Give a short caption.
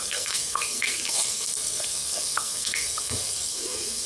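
Coconut milk dripping and splashing through a steel mesh strainer as wet ground coconut is squeezed by hand.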